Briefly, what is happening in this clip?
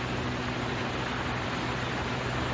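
Cessna 172's piston engine and propeller running steadily in flight, a constant low drone under an even rush of airflow.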